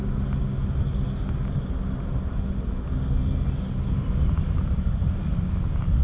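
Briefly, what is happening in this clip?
Wind rushing over a camera microphone during tandem paraglider flight.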